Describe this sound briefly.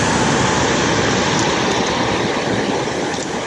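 Water rushing over a low concrete weir, a steady loud whitewater noise spread across all pitches.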